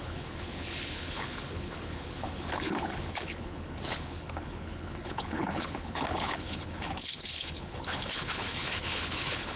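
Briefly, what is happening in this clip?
Garden hose spraying plain cold water onto a car's lower door panels, rinsing off degreaser and road grime.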